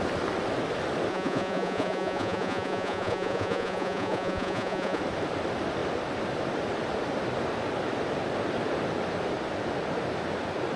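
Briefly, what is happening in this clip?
Mountain river water flowing over rocky riffles: a steady, even rush.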